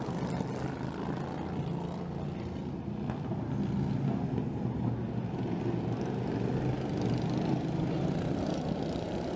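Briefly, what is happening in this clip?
Several racing lawn tractors' small engines running hard together as they race.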